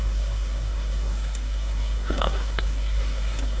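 A few faint computer-mouse clicks a couple of seconds in, over a low steady hum and hiss from the microphone.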